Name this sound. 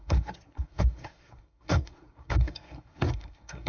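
hand tool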